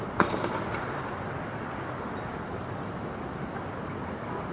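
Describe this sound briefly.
Sharp explosive bangs during a street clash with tear gas and fireworks.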